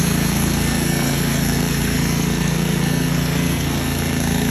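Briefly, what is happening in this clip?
Engine of a DR Field & Brush Mower running steadily.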